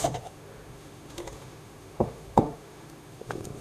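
Metal butterfly knives being set down on a wooden tabletop: a brief rustle at the start, then two sharp knocks about half a second apart.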